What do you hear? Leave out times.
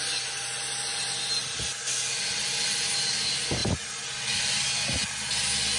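Electric angle grinder running steadily with an abrasive disc grinding metal: a constant high hiss of abrasion over the motor's whine, with a few brief knocks as the disc meets the work.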